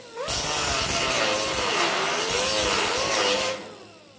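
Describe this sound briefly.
Small right-angle air grinder with an abrasive disc grinding the tops off steel plug welds on a lapped quarter-panel seam, run in about a dozen short bursts. Each burst starts suddenly with a wavering whine under load, and the whine falls away each time the trigger is released and the disc spins down.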